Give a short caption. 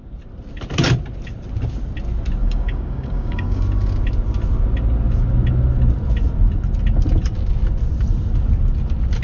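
Steady low rumble of a car driving on city streets, heard from inside the cabin. There are two sharp clicks.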